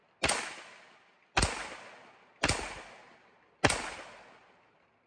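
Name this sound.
pistol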